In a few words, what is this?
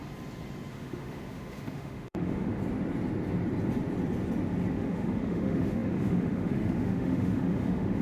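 rumble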